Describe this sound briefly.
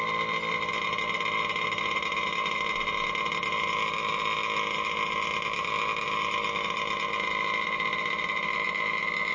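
Arctic Cat snowmobile engine running with the sled standing still.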